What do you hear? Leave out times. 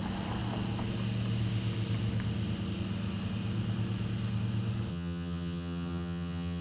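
Riding lawn mowers' engines running steadily while cutting grass.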